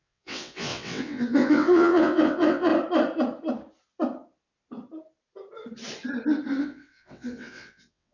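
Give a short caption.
A man venting frustration with wordless vocal outbursts.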